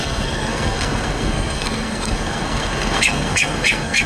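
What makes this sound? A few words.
bird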